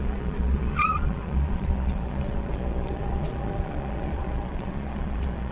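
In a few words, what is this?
cat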